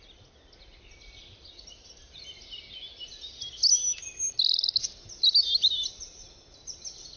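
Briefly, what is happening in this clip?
Songbirds singing.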